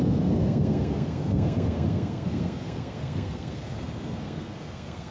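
Thunderstorm: a clap of thunder breaks suddenly just after the start, rumbles loudest for about two seconds, then dies away over the next few, over the steady hiss of rain.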